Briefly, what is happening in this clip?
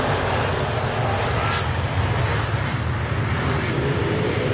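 A pack of USMTS dirt modified race cars at racing speed, many V8 engines at once, their pitch rising and falling as they power down the straights and lift for the turns. The sound swells and fades as the pack passes.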